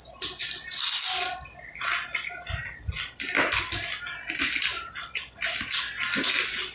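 Fingers mixing and mashing rice with dal and curry on a plate: irregular wet squishing and crackling, with the sounds of eating by mouth. The loudest stretch comes about half a second in.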